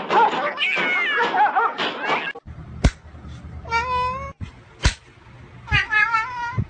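A ginger domestic cat meowing twice, each a short pitched call, the second wavering. Sharp clicks come once before the first meow and once between the two.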